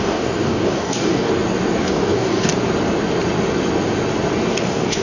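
A steady mechanical hum, like a fan or air-conditioning unit, underlies a handful of small, sharp metallic clicks from a .22 revolver being handled just after its cylinder is refitted.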